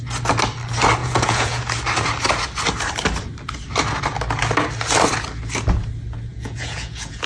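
Paper banknotes and cash-binder envelope pages rustling and crinkling as they are handled and turned, with irregular small clicks from the ring binder. A faint steady hum runs underneath.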